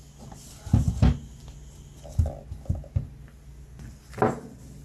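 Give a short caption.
Handling of a plastic thermal label printer and its cables: scattered sharp knocks and clicks as plugs are fitted and the unit and its lid are moved.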